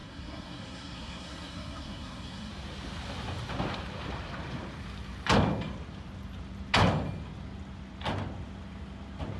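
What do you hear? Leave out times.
Heavy diesel dump truck engines running while the trucks tip loads of rock and dirt.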